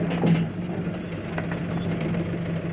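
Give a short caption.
Tractor engine running, heard from inside the cab, its note shifting a few times as it is driven. Occasional clunks.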